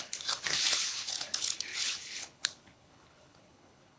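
Crinkling of a foil-and-plastic blister packet holding a phone ring holder as it is handled, with crackles and sharp clicks; it stops about two and a half seconds in, leaving faint room tone.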